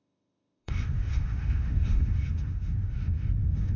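A large flock of geese honking and calling over one another, with a steady low rumble underneath. The calling starts suddenly about a second in, after near silence.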